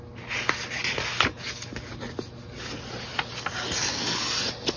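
Paper pages of a coloring book being handled and turned: hands sliding over the paper and a soft rustle, with a few faint ticks. A longer rustle from about three seconds in, as a page is turned over.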